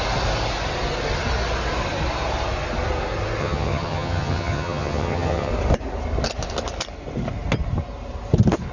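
A loud, steady rushing noise over the low hum of the idling truck for about six seconds, then a run of sharp metallic clanks and knocks as the trailer's rear door locking bars are worked open.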